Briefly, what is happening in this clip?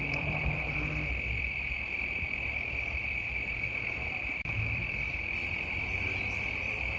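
Cicadas buzzing in one steady, unbroken drone.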